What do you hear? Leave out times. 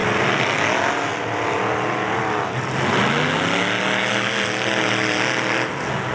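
Several demolition derby trucks' engines revving hard, their pitch climbing and falling again and again as they push and ram. The sound jumps abruptly several times.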